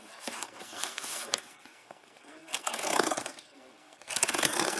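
A blade slitting the packing tape on a cardboard shipping box, in three rough, scratchy passes with short pauses between them.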